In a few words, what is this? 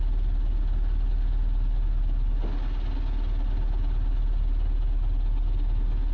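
boat engine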